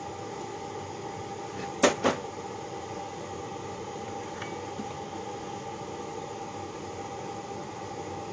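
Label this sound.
ladle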